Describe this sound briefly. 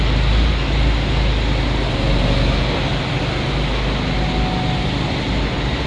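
Diesel engine of an ACE pick-and-carry hydraulic crane running while the boom lifts a one-ton jumbo bag onto a truck.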